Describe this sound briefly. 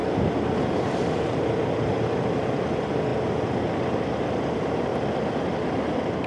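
Jet airliner engines on approach overhead.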